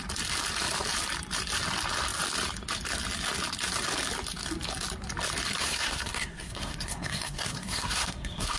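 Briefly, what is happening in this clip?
Clear plastic bag crinkling and rustling as it is handled and pulled open around a toy tractor.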